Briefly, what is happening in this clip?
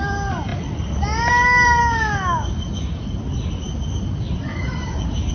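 A young child's high voice giving several drawn-out calls that rise and fall in pitch.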